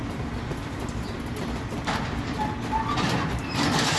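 Street ambience: a steady low rumble of traffic, with a few faint short chirps about two-thirds of the way through and a passing vehicle swelling in near the end.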